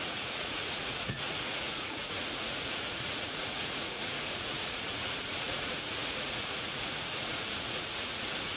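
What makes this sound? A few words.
radio static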